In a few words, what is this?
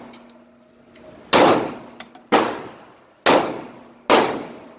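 gunshot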